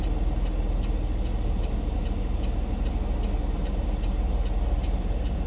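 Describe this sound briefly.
Semi-truck diesel engine running.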